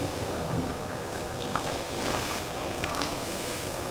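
Hot water poured from a bamboo tea ladle (hishaku) into a tea bowl, with a few small drips near the middle, over a steady low hum.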